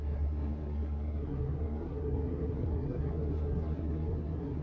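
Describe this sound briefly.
Steady drone of a vehicle's engine at an even speed, its pitch unchanging.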